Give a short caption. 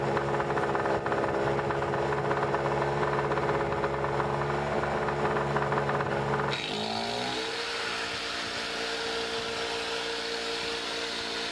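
Harbor Freight 800-watt portable generator's 63cc two-stroke engine running steadily after a cold start.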